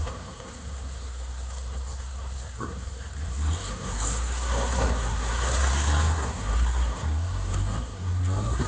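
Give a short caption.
Off-road 4x4's engine running as it drives along a narrow lane, its low rumble rising and falling with the throttle.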